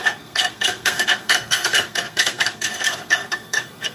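Rapid, irregular metallic clicking, about five or six sharp ringing ticks a second, as a small metal fitting is turned by hand on the threaded muzzle end of an AR-15 barrel.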